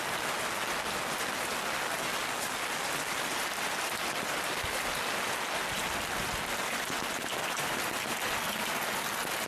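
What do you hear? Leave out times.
Steady rain falling on wet pavement and its surroundings, an even hiss that holds at one level throughout.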